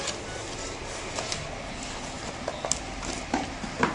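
Paper cards and their packaging being handled: faint rustling with a few light taps and clicks, over low room tone.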